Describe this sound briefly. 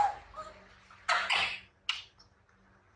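A baby macaque giving short, high-pitched squeaks and whimpers in clusters, mixed with the crinkle of a disposable diaper being unfolded. Two faint falling cries come first.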